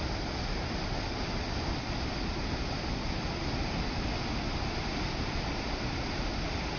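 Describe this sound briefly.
A large waterfall in flood, with muddy water pouring over a wide rock ledge.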